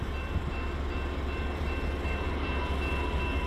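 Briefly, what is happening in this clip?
GE B23-7 diesel locomotive approaching with its 12-cylinder engine running, the rumble slowly growing louder.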